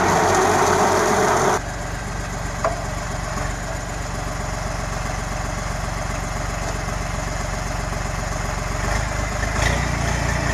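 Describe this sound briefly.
Holder A55 tractor's diesel engine running with a Röll double-drum rotary mulcher spinning as it cuts grass.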